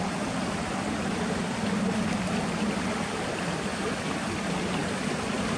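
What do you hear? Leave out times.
The Doubrava, a small river, rushing steadily over boulders in rapids.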